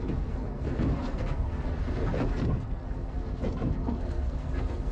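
Wind buffeting the microphone and river water slapping against the hull of a drifting fishing boat, with a steady low hum underneath.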